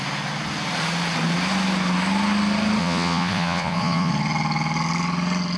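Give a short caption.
Jeep Cherokee engine revving hard under load with its tyres churning through mud and water.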